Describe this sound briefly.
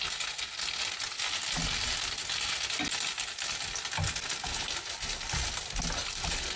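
Egg-battered fish cake skewers sizzling in oil in a nonstick frying pan, a steady sizzle with scattered sharp pops and clicks.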